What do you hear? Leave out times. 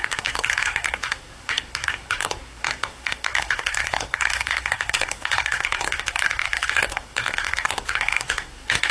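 Fast, continuous typing on a custom mechanical keyboard built with lubed linear Prevail Epsilon switches, a polycarbonate plate and aluminum keycaps, broken by a few short pauses. The keystrokes are deep and pronounced, which the builder puts down to the heavy aluminum keycaps.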